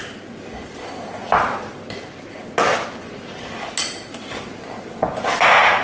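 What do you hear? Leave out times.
A wooden spoon knocking and scraping against a glass mixing bowl in irregular strokes while stiff cookie dough is stirred.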